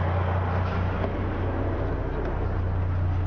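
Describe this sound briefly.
Motor yacht's engines running at idle: a steady low drone.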